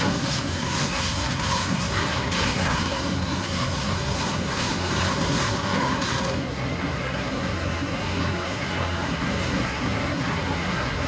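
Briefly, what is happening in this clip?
450C LC hydraulic excavator's diesel engine running steadily while its arm tears into a demolished building, with crunching and scraping of debris.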